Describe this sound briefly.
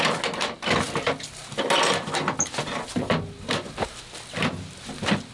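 Camping gear and bedding being handled: continual irregular rustling, knocks and thumps, over a low steady hum.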